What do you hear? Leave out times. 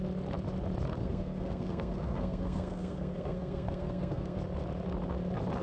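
Motor vehicle engine running at steady road speed, with wind rushing past.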